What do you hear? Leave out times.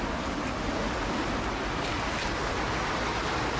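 Steady rushing noise of waves breaking on a beach, with wind buffeting the microphone.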